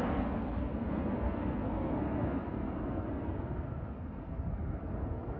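Jet airliner on approach passing overhead, its engine noise fading steadily as it moves away, with wind buffeting the microphone.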